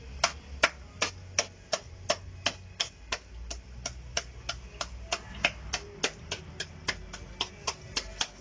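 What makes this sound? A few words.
tapping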